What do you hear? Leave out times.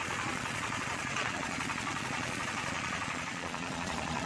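Homemade band sawmill running steadily, a low machine hum under the hiss of the band blade sawing lengthwise through a teak log.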